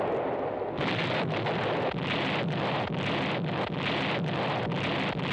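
Heavy artillery fire and shell explosions: a continuous rumble, joined about half a second in by a rapid run of sharp reports, two or three a second.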